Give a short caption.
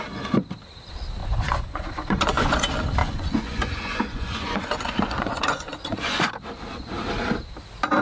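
Wooden plates, frying pans and metal cups knocking and clattering against one another and the wooden shelving as they are stacked and slid onto shelves by hand, with many short sharp knocks.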